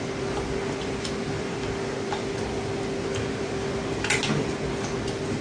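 Fingers working a wet marinade into raw fish pieces on a ceramic plate: faint irregular clicks and taps, one a little louder about four seconds in, over a steady faint hum.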